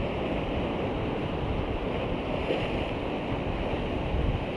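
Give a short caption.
Surf washing in over a rocky, pebbly shore: a steady rush of breaking waves.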